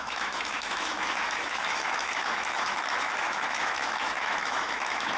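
Church congregation applauding, many hands clapping at once, swelling over the first couple of seconds and easing off near the end.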